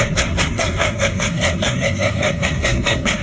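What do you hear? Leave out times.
Popcorn being shaken hard in a container.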